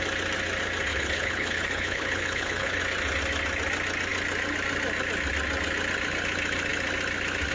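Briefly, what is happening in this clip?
Band sawmill machinery running steadily with an engine-like hum, the saw not audibly cutting.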